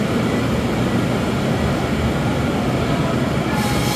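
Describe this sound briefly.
Steady mechanical hum and hiss of a supermarket interior, from refrigerated display cases and ventilation.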